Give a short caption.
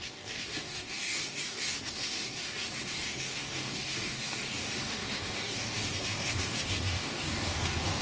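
Damp foam sponge rubbed in circles over a Rolls-Royce Silver Spirit II's leather seat, working leather cleaner into a light foam.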